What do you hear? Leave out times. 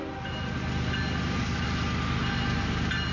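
Slow Norfolk Southern coal train approaching behind GE ES40DC and Dash 9-40CW diesel locomotives, their engines running with a steady low rumble.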